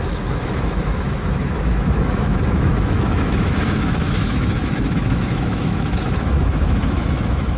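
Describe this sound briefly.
Automatic car wash running over a car, heard from inside the cabin: a steady rumble of machinery and water spraying and sheeting over the glass.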